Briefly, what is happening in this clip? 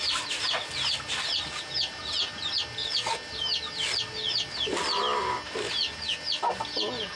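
Birds chirping continuously in quick, high, falling peeps.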